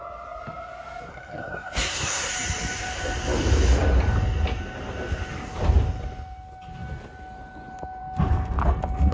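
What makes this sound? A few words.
siren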